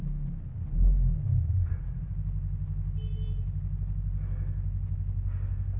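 Low, steady rumbling drone, with a deep thud about a second in and a brief high tone near the middle.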